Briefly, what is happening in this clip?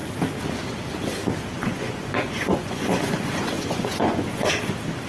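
Bubbles on large silicone pop-it fidget toys being pressed by hand: about ten irregular pops.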